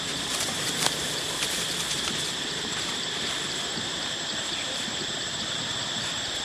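Steady outdoor insect drone: an even, high-pitched buzz that holds unchanged throughout, with a couple of faint ticks about half a second in.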